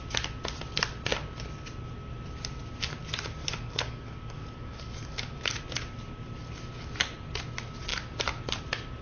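A deck of tarot cards being shuffled by hand: a run of soft, irregular clicks and flicks of card edges against each other.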